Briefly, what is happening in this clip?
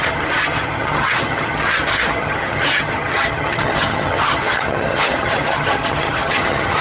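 Cloth rag rubbing over a machined steam locomotive cylinder casting in quick, irregular wiping strokes, degreasing its edges with thinners before painting.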